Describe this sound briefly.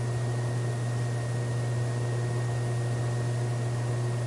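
Steady low hum with an even hiss and a faint high whine, unchanging throughout.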